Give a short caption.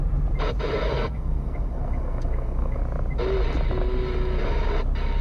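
Car interior noise while driving: a steady low engine and road rumble heard from inside the cabin.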